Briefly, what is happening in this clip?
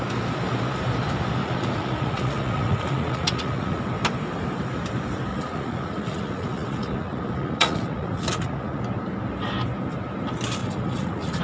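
Steady mechanical hum at one unchanging pitch, with a few sharp clicks and taps scattered through it.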